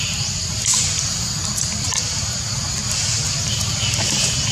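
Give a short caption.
Forest ambience: a steady high insect buzz over a low steady rumble.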